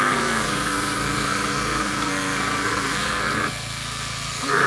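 Electric shearing handpiece cutting through thick camel wool: two cutting strokes, a long one of about four seconds and a shorter one starting near the end, each with the motor's pitch dropping as the blade bites into the fleece and rising again as it comes free.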